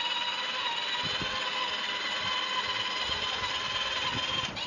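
Children's battery-powered ride-on quad bike's electric drive motor and gearbox whining steadily at a constant pitch as it drives, cutting off about four and a half seconds in.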